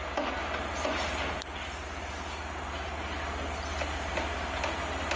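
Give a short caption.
Class 67 diesel locomotive hauling coaches past at low speed, its engine a steady low drone.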